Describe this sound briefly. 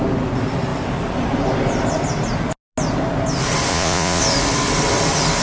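City street traffic ambience: a steady, dense rumble of vehicles.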